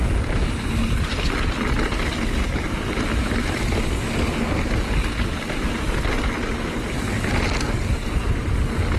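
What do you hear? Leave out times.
Wind rushing over the microphone of a mountain bike descending a dirt flow trail at speed, with the tyres rolling on hardpacked dirt underneath. Brief clicks and knocks from the bike are scattered through it.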